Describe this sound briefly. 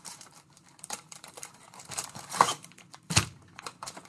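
Cardboard trading-card hobby box being opened and its foil-wrapped packs pulled out and stacked: crinkling and scraping.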